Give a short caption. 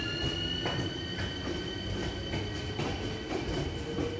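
Škoda class 380 electric locomotive pulling away with a passenger train.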